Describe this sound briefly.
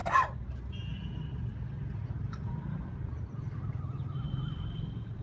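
A man forcefully snorting and hawking while drawing a sutra neti cleansing thread through his nose and mouth, clearing loosened mucus.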